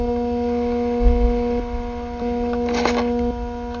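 Steady electrical hum at one low pitch with overtones. It drops out for a moment about two seconds in and again near the end, and a short handling rustle comes about three seconds in.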